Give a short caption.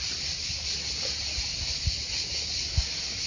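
Outdoor ambience: wind rumbling on a phone microphone under a steady high hiss.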